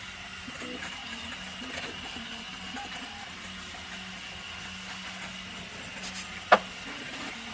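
Steady background hum, with light handling noises from small 3D-printed plastic parts and one sharp click about six and a half seconds in.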